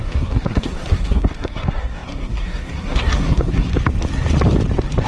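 Mountain bike riding fast over rough trail: wind rushing over the microphone, with a continual run of short knocks and rattles from the bike hitting bumps.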